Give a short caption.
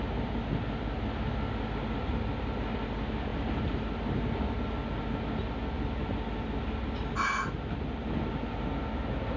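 Steady low rumble of a Pakistan Railways diesel locomotive heard from inside its cab, with scattered clicks and knocks.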